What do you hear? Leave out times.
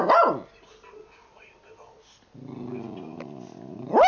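Small long-haired terrier barking in short bursts.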